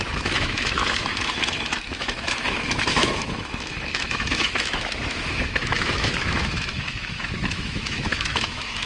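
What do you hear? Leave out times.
Wind buffeting the microphone and a mountain bike's tyres rolling over dirt and rocks on a fast descent, with frequent knocks and rattles from the bike over rough ground.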